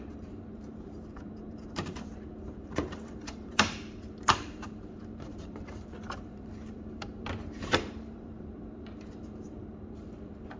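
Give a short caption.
Wooden flat-pack panels of a rabbit castle being fitted and knocked together by hand: irregular sharp knocks and clicks, a few of them much louder, over a steady low hum.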